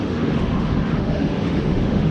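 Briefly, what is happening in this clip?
Busy indoor ice rink heard from a body-worn camera while skating: a steady low rumble of air and clothing moving against the microphone, under the indistinct voices of the crowd of skaters.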